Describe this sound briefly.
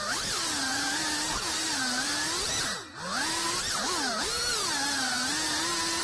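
FPV racing drone's brushless motors and propellers whining loudly, the pitch rising and falling constantly with the throttle. There are several brief dips where the throttle is cut.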